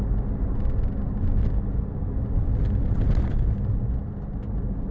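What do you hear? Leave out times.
A car driving, heard through an in-car camera: steady engine and tyre rumble on the road.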